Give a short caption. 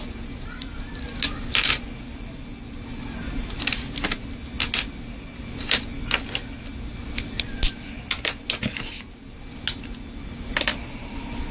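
Pencil tapping and stroking on sketch paper: irregular sharp clicks and taps, a few at a time with pauses between, over a faint steady hum.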